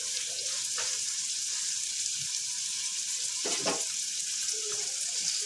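Goat brain masala frying in oil in a steel pan, a steady high sizzle, with a few knocks and scrapes of a slotted steel spoon against the pan in the last couple of seconds as it is stirred.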